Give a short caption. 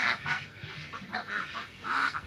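A flock of domestic ducks quacking over and over in short, loud calls, several birds at once. The loudest quacks come from the female ducks, with fainter, lower calls mixed in.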